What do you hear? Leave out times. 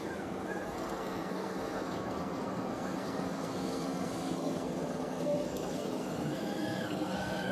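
Radio-controlled model dump truck driving.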